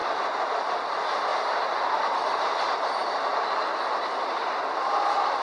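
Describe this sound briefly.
Vintage BMT D-type subway train running through an underground station: a steady noise of wheels on rails and the moving cars, with a few faint clicks.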